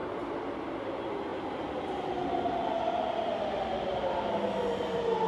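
Chiba New Town Railway 9800 series train with Toyo GTO-VVVF inverter control pulling into an underground platform, its running rumble growing slightly louder. From about halfway, the inverter's whine falls in pitch as the train brakes to a stop.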